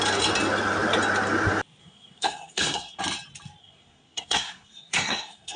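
Wooden spatula knocking and scraping in a non-stick wok while stirring whole dried red chillies: about eight separate short taps in the last few seconds. Before them, a steady low hum that cuts off suddenly.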